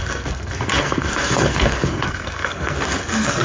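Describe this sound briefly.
Rustling and crinkling of a wig's cardboard box and plastic packaging being opened and handled, with irregular small clicks and taps.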